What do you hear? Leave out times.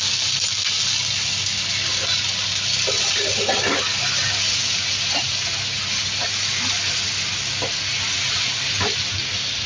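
Sugar and water sizzling in a hot nonstick frying pan as a syrup is being cooked.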